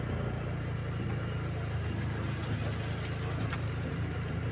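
Motorcycle engine running steadily at an even, low pitch under a constant rush of road and wind noise.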